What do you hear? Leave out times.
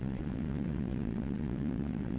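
Steady wind noise buffeting a motorcycle-mounted action camera at highway speed, mixed with the bike's engine and tyre rumble.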